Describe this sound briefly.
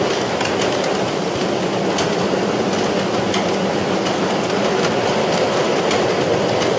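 OO gauge model diesel locomotive hauling a long train of hopper wagons: a steady motor hum with light clicking of wheels over the rail joints, getting a little louder as the train comes closer.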